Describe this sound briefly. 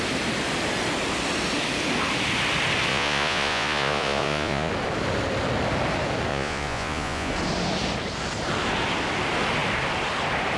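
Steady rush of airflow buffeting a wingsuit flyer's camera microphone in freefall: a loud, even wind noise that rises and falls slightly.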